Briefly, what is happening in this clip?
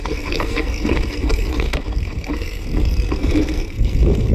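Mountain bike descending a rocky dirt trail: heavy wind rumble on the camera microphone over tyres rolling on dirt and rock and the bike rattling, with a couple of sharp knocks as it hits rocks.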